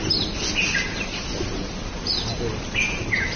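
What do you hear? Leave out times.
Birds calling faintly.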